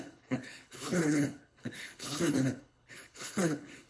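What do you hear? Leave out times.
A man laughing hard at his own joke, in repeated bursts of voiced laughter with short breaths between them.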